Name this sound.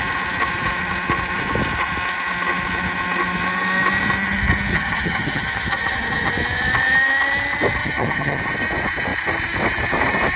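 electric bike drivetrain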